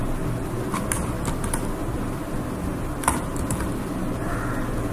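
A handful of scattered computer keyboard keystrokes, the copy and paste shortcuts, as single sharp clicks a second or two apart.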